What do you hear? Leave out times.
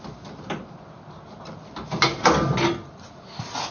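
Thin sheet-metal lower quarter patch panel being handled and held up against a truck's rusted quarter panel: a few scattered knocks and metallic clatters.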